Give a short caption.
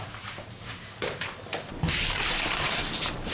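Things being gathered up off a desk: coated wire clothes hangers clicking and clattering.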